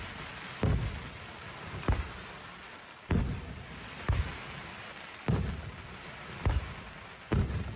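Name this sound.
fireworks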